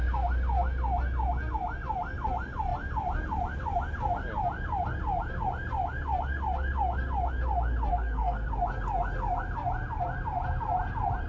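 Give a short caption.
Ambulance siren in a fast yelp, its tone sweeping rapidly up and down without a break, heard from inside the vehicle's cab over the steady rumble of the engine and road.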